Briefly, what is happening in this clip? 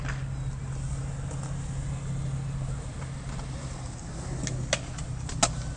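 Skatepark sounds: skateboard wheels rolling on concrete and scattered sharp clacks of boards popping and landing.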